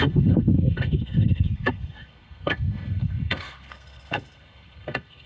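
Dry, stony soil being tamped down around a wooden fence post with a metal bar: repeated heavy thuds and crunching, with sharp knocks every second or so, easing off about halfway through. Birds chirp in the background.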